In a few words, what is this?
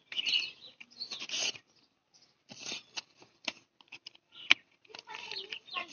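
battery cover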